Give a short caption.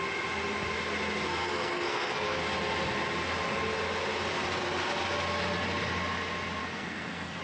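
Great Western Railway Class 800 bi-mode train pulling out under its underfloor diesel engines.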